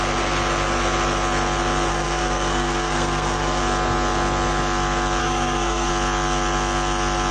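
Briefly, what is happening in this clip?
Steady electrical mains hum and buzz: a set of unchanging tones that holds at one level.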